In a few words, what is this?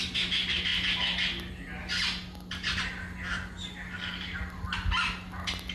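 parrot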